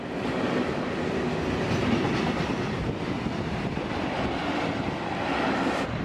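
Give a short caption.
Loaded container freight wagons rolling past close by, a steady noise of steel wheels on the rails.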